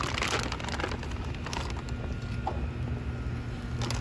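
Plastic bag crinkling as it is handled while shrimp are taken out of it, in a burst in the first second and again near the end.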